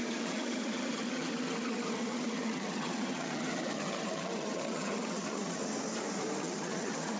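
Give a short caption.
Steam locomotive on an Abt rack railway running past.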